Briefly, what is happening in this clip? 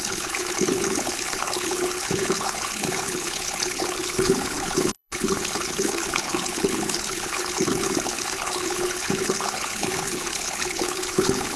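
Water from a small homemade tabletop fountain splashing and trickling steadily into its basin.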